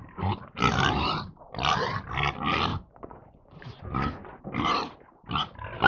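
Hog squealing and grunting in a run of harsh, rough calls of uneven length, which cut off suddenly near the end.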